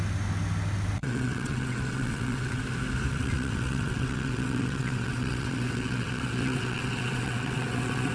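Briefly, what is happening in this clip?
Model railway locomotives running on the layout's track.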